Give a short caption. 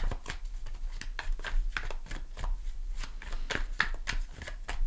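Tarot deck being shuffled by hand.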